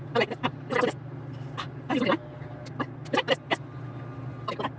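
Electric hair clippers running with a steady low buzz while shaving the head, with short vocal sounds over it.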